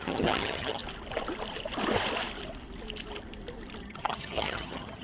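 Water sloshing and trickling against the side of a boat, with a few light knocks, as a hooked pike is brought in beside the boat.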